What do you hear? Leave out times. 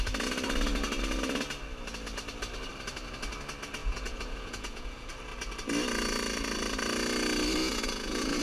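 1999 Yamaha YZ125's 125 cc two-stroke single-cylinder engine, still being run in, revving up and down under riding.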